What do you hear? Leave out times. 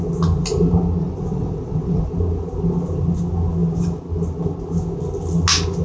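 Hands squeezing and kneading a clear glitter slime packed with foam beads (floam), giving scattered soft crackles and pops, two of them louder, over a steady low hum.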